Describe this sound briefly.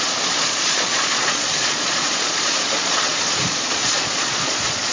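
Steady rushing noise of a waterfall.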